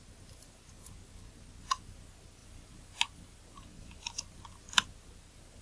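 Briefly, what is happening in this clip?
Small metal clicking and scraping from a Nikon Series E 50mm f/1.8 lens being taken apart: a small screwdriver works the rear mount screws and fingers handle the lens's metal parts.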